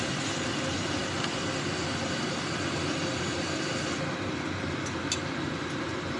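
Pot of vegetable and fish soup at a vigorous rolling boil, a steady bubbling rumble, with a light click of a ladle going into the pot about five seconds in.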